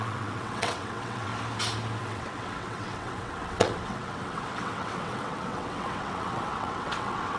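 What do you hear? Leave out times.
Steady room hum with a few sharp, scattered clicks.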